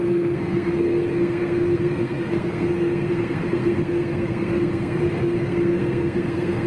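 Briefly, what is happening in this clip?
Steady cabin noise inside a Boeing 787-8 on the ground with its engines at idle.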